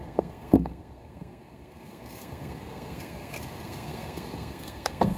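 A few short knocks and thumps, the loudest about half a second in and another pair near the end, over a steady low rumble.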